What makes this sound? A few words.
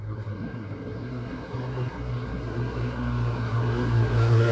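vehicle engine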